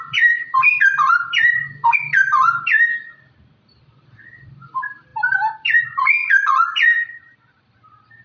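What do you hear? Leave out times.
Straw-headed bulbul (cucak rowo) singing in full voice.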